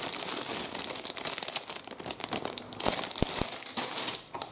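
Sealed plastic LEGO parts bags crinkling as they are handled, with a few sharp clicks from the bricks inside.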